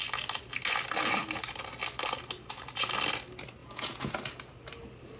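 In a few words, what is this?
card pack wrapper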